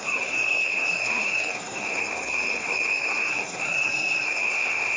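Shrill whistles blown in long held blasts, one after another with short breaks, with a second whistle sliding in just below the first near the end, over the steady noise of a crowd.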